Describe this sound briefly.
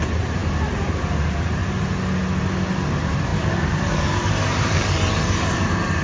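Steady hum and hiss of running factory production machinery, the machines on a paper-fed line.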